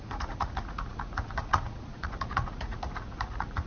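Computer keyboard typing: a rapid, uneven run of keystroke clicks as a short phrase is typed out.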